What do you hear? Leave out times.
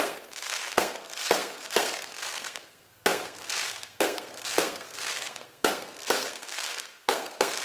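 Aerial fireworks launching and bursting.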